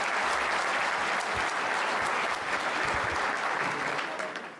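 Large seated audience applauding, many hands clapping together in a steady patter that fades out at the very end.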